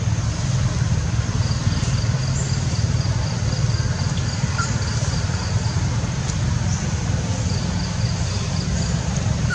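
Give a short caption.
Outdoor ambience: a steady low rumble.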